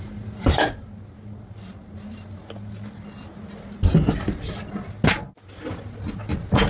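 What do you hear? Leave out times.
Steel and aluminium machine parts clinking and knocking on a metal workbench as a pulley, taper bushing and wheel are handled and fitted by hand.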